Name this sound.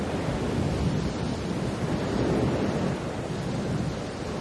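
thunderstorm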